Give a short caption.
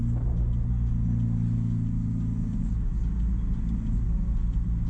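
A JAC truck's engine running steadily while driving, a low drone over road noise.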